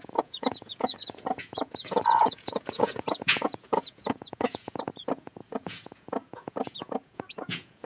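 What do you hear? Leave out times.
Pakhoy mother hen clucking over and over while her day-old chicks peep.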